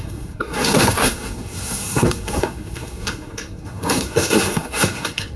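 Cardboard shipping box being handled and its packing tape cut open with a knife: scattered scrapes, taps and rustles, the loudest about half a second in.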